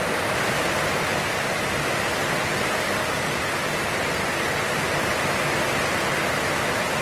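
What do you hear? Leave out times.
Heavy, constant rain falling, a steady even hiss with no breaks or thunder.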